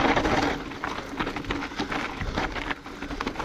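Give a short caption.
Mountain bike descending rocky singletrack: tyres crunching and rattling over loose rock, with many sharp knocks and clatters from the bike, and wind buffeting the camera's microphone.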